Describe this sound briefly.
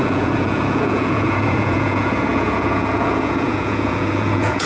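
Cricket bat pressing machine running steadily, its steel roller pressing the willow blade of a cricket bat.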